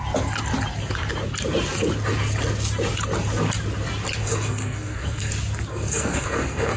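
Chewing a mouthful of crispy fried chicken thigh: irregular small crunches and mouth clicks.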